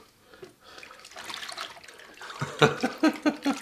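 Soapy cleaning water splashing and sloshing as something is rinsed in it, with a quick run of louder splashes about two and a half seconds in.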